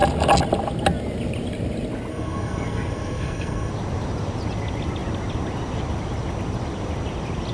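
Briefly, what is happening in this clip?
Steady low rumble and hiss of a canoe under way on calm water while trolling.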